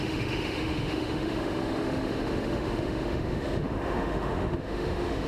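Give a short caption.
Go-kart engine heard from the driver's seat, running hard on the straights, its note breaking and shifting several times as the driver lifts off and gets back on the throttle for corners, over a steady low rumble.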